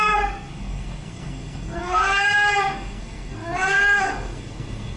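Domestic cat meowing three times, each meow under a second long and arching up then down in pitch.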